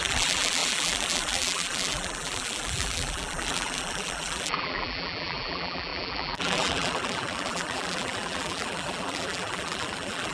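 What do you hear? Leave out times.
Waterfall's steady rushing water.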